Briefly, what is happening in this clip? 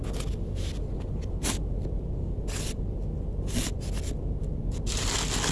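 Clear plastic wrapping and a non-woven shopping bag crinkling and rustling as they are handled, in scattered sharp crackles.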